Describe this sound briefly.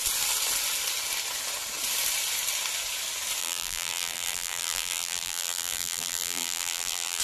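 Cauliflower florets sizzling as they fry in hot oil in a kadai.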